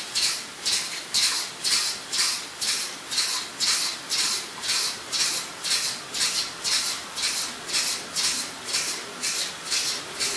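Hair clipper blade slid back and forth under hand pressure on a flat sharpening block: a steady rhythm of scraping strokes, about two and a half a second. This is metal being ground down as the blade is lapped.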